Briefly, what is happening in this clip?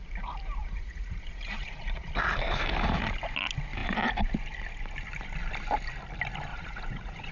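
Underwater water noise picked up through a camera in a waterproof housing: a steady muffled wash of moving water with gurgling and bubbling.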